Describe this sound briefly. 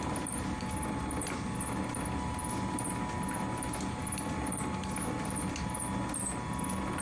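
Soba noodle-making machine running.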